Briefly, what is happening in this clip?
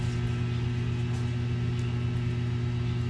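A steady low hum of a motor or machine running without change, with a few faint light clicks of cutlery.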